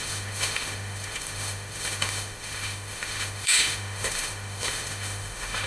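Spoon stirring thick besan batter and chopped vegetables in a glass bowl: soft, irregular squelching strokes, with one sharp knock of the spoon against the bowl a little under three and a half seconds in.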